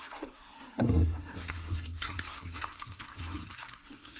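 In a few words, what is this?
knife chopping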